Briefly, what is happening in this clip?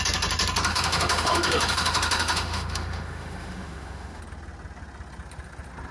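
Tractor-driven walnut tree shaker working: a fast, continuous mechanical clatter as the machine shakes the tree through its steel cable, over the steady run of the tractor engine.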